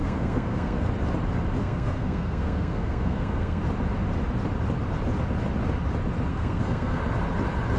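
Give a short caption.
Kintetsu 7000 series subway train running through a tunnel: a steady rumble of wheels on rail and running gear.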